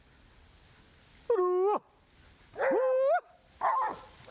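Boar-hunting dog whining and yelping: four high cries, the first two long and held, the last two short. It is the sound of an anxious, eager dog.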